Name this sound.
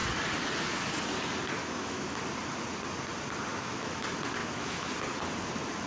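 pony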